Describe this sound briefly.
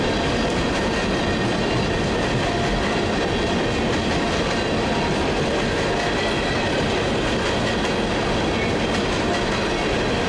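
Loaded-or-empty coal gondola cars of a BNSF coal train rolling past at close range: a steady rumble of steel wheels on rail with rapid clicking, and a faint high ringing underneath.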